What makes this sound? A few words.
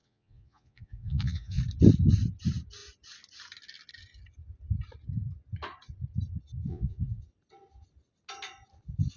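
spray can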